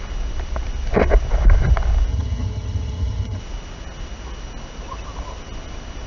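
Handling noise on an action camera: a sharp knock about a second in and a second knock half a second later, over a short low rumble, then faint background noise.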